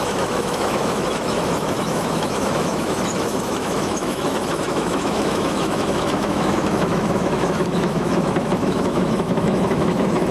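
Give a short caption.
Case IH 1063 cornhead running empty.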